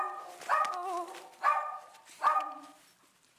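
Border collie puppy giving four drawn-out, wavering yelps about a second apart, then a short one near the end.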